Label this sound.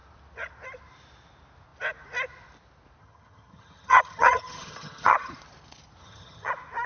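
dog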